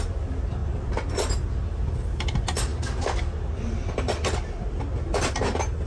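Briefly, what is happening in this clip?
Metal tools and engine parts clinking and knocking against each other during engine rebuilding work: irregular light metallic taps, some in quick clusters, over a low steady hum.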